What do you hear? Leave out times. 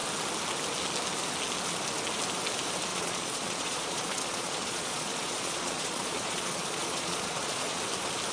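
Steady, unbroken rain noise from a rain-sounds ambience track.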